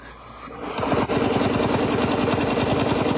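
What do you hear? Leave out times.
Domestic sewing machine stitching at speed through quilted fabric.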